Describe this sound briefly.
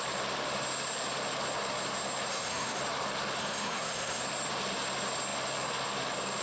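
Eurocopter AS350 helicopter's single turboshaft engine and rotor running steadily on the ground: a loud, continuous turbine whine over a low drone.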